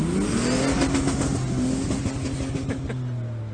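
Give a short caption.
Kawasaki ZX-10R sport motorcycle, stage 2 tuned with a full exhaust system, running at close range.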